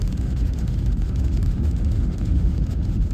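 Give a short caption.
Steady low road hum of a vehicle driving on a wet highway, heard from inside the cab, with light rain pattering on the windshield.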